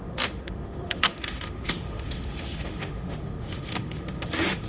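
Cloth rubbing on the plastic front bumper of a car as it is wiped by hand: a few short sharp clicks and squeaks in the first two seconds, then a longer rubbing sound near the end, over a steady low rumble.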